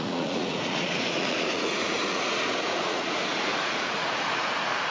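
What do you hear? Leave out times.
Airbus A340-600's four Rolls-Royce Trent 500 turbofans on final approach: a steady hum over a whooshing rush.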